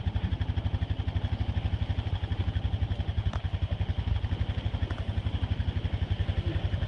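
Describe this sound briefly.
An engine idling steadily with a rapid, even low pulsing.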